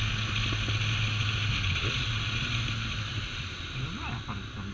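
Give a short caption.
Kawasaki ZRX1200 inline-four motorcycle engine under way with wind noise on the microphone.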